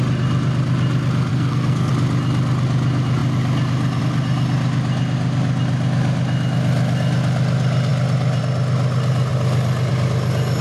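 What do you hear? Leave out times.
Diesel-electric freight locomotives running as they come up close, a loud steady deep engine drone.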